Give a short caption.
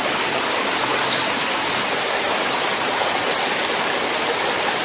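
Small forest stream running over rocks: a steady rush of water.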